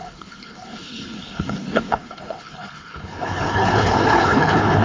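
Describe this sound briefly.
Muffled underwater noise with a steady low drone, as picked up by a dive camera in its housing.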